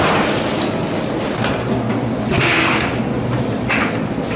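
Two sharp knocks or thuds about two and a half seconds apart, the second louder, with a few lighter clicks between, over a steady low hum.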